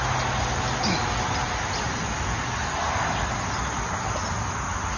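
Steady outdoor background of crickets chirping continuously, with a low steady hum that stops about a second in.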